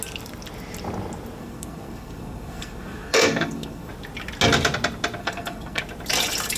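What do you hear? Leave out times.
Soup being scooped from a stockpot with a small ceramic bowl and poured into a serving bowl: liquid splashing and dripping in several short bursts.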